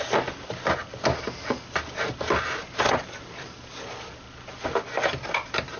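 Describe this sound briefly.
Plastic parts of an upright vacuum's base being handled and fitted together by hand: scattered clicks, light knocks and rubbing scrapes of plastic on plastic.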